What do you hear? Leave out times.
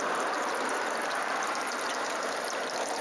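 Shallow stream water running over rocks: a steady rush with a fine crackle of small clicks on top.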